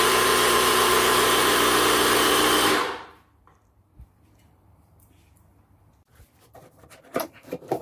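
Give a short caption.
Parkside PKA 20-LI-A1 cordless inflator/compressor pumping up a bicycle tyre: a click.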